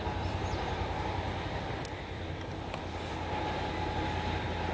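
Pair of diesel-electric freight locomotives running light, a steady low engine drone. A faint steady high tone joins a little past the middle.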